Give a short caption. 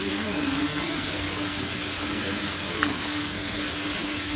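Steady hiss of running water, with a low steady hum beneath it.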